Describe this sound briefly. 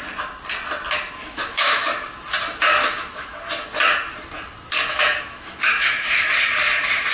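Metal clinks and scraping from a wrench turning the nut on a steel leveling foot's threaded rod, fitted beside a caster on a machine leg.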